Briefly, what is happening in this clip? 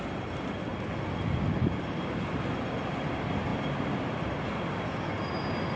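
Steady city street traffic noise, a low rumble of road vehicles.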